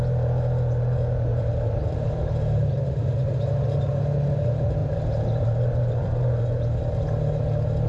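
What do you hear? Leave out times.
Engine of an off-road vehicle running steadily as it drives, a loud continuous low drone heard from a camera mounted on the vehicle.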